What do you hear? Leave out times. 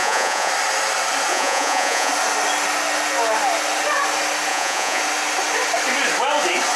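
Handheld hair dryer running steadily, blowing hot air through hair wound on a round brush during a blow-dry: an even rush of air over a steady hum.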